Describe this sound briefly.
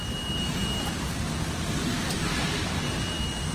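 Steady running noise of an automated assembly line's machinery.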